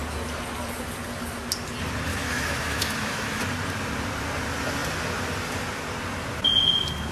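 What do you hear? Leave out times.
Tap water running from a push tap into a stainless steel sink and over a sponge held in the stream, as a steady splashing hiss with a low hum under it. A few sharp clicks, and a short high beep late on.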